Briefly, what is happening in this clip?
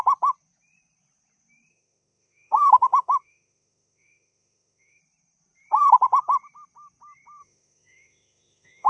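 Zebra dove (perkutut) calling.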